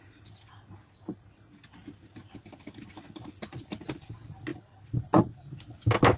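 Small screwdriver turning a screw into the steel plate of a home-made engraver's vise, with faint ticks and light scraping. Two louder knocks of metal on wood near the end as the parts are handled.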